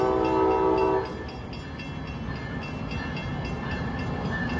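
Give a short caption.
Train air horn sounding a chord of several notes in a horn show.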